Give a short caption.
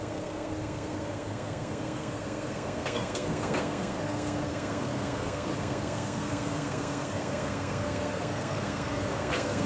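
Steady running of heavy diesel engines at the roadside, with motorcycles passing.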